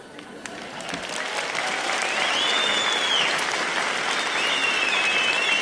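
Audience applause swelling in over the first couple of seconds and holding steady, with a few high whistles over it.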